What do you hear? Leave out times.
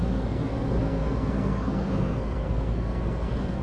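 City street traffic: a steady low rumble of passing vehicles.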